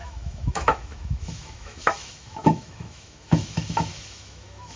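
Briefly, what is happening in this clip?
Sawn wooden boards and log slabs knocking and scraping against each other as they are moved and stood upright in a stack: a string of irregular wooden knocks.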